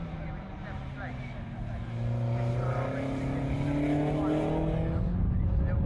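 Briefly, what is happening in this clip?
BMW E30 M3 race car's four-cylinder engine accelerating out of a corner.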